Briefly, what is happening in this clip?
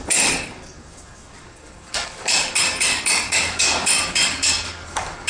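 Hammer blows ringing on metal.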